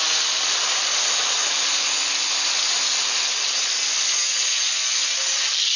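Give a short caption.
Angle grinder with an abrasive cutoff wheel cutting through a sheet-metal shed wall, a loud continuous grinding hiss throwing sparks. The motor's pitch sags and recovers several times as the wheel bears into the cut.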